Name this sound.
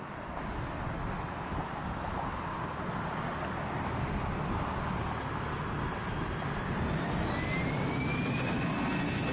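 jet engine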